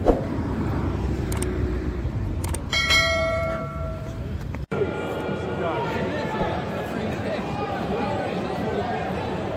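Street noise with a thump just after the start, then a bell struck once about two and a half seconds in, ringing and fading over a second and a half. After a sudden cut, a football stadium crowd's steady hubbub of chatter.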